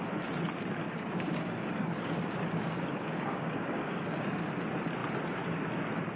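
Steady rushing noise, like hiss or rain, with a few faint clicks.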